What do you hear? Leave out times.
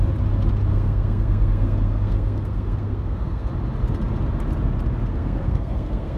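Steady road noise inside a moving car's cabin: a constant low rumble of tyres and engine at highway speed.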